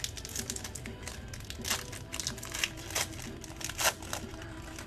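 A trading-card pack's foil wrapper is torn open and crinkled by hand: a run of crackling rustles, sharpest about two and four seconds in.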